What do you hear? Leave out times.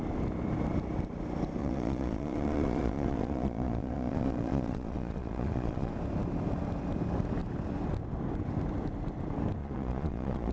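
KTM 950 Adventure's V-twin engine running under way, its pitch rising and falling with the throttle, over a steady rush of wind and road noise.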